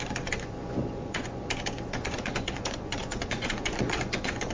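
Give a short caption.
Typing on a computer keyboard.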